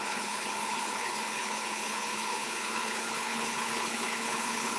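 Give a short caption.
Stand mixer running at high speed, its wire whisk whipping cream and mascarpone in a steel bowl, a steady motor whine.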